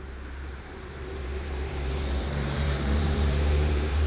Late at night, traffic sound, Binaural recordings, Sony PCM D100+ Soundman OKM II
Hsinchu City, Taiwan, 21 September